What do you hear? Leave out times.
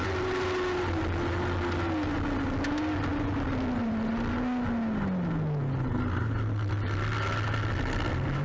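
Kawasaki ZX-6R inline-four sport bike engine heard from onboard.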